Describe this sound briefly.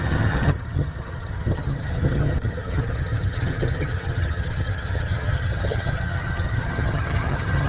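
Bachmann rail truck's small electric motor and gear drive whining steadily as the model runs along the track, heard close up from a camera riding on top, with wheel rumble and a few sharp clicks.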